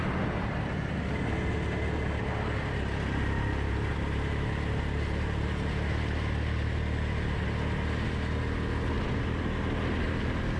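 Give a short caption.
Go-kart engine running steadily under power, its pitch shifting a little as the throttle changes.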